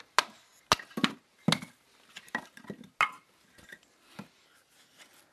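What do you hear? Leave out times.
Split kindling and dry wood shavings being handled to lay a campfire in a stone fire ring.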